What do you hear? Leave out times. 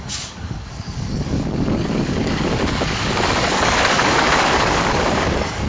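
Heard from on board a NABI 40-SFW transit bus.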